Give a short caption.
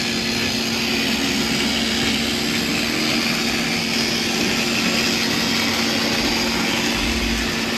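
Steady engine-like running noise from a model railway, with a low steady hum, slowly growing louder.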